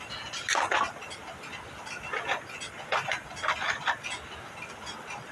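Light, irregular clicks and taps of small metal clock parts being handled and rummaged through while searching for an E-clip, the sharpest pair of clicks about a second in and a few softer ones after.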